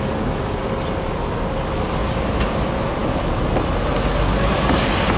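Street traffic noise, a steady rumble of passing motor vehicles, with one vehicle growing louder as it passes near the end.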